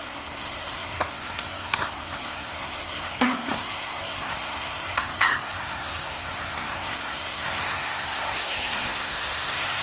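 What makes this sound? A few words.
frying food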